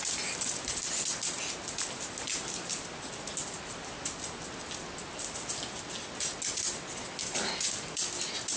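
Chihuahua puppies' claws clicking and pattering on a tiled floor as they scamper and play, in irregular flurries of quick light clicks.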